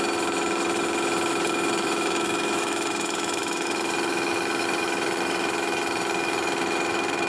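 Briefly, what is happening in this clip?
Vertical milling machine running with its large face cutter taking a light cut across the ends of rectangular steel tubing.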